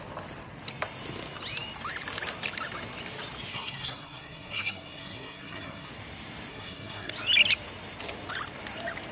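Budgerigars chirping: short, squeaky rising-and-falling calls scattered throughout, the loudest cluster about seven and a half seconds in, among light clicks.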